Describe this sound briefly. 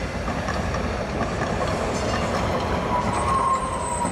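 DART light rail train rolling past at close range, its steel wheels rumbling over the track joints and switches, growing louder as it nears.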